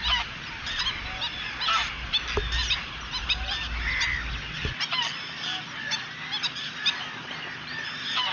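Black-winged stilt calling: many faint, short, sharp calls in quick succession. A low rumble underneath cuts off suddenly about four and a half seconds in.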